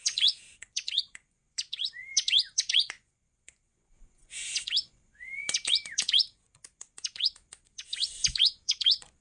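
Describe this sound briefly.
Bar-winged prinia (ciblek) singing: repeated short phrases of rapid high chirps with brief pauses between them, some phrases led by a lower short whistled note.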